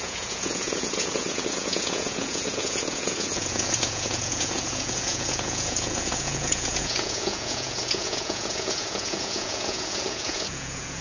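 Rain falling steadily, with many close drop impacts ticking through an even hiss. Near the end it eases to a quieter, smoother hiss.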